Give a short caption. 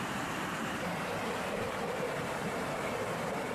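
Shallow, fast mountain creek rushing over rocks and small rapids: a steady rush of running water.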